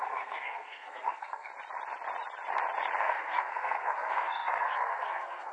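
Distant, muffled shouts and calls of players on a football pitch over a steady background hiss, growing louder about halfway through as play moves upfield.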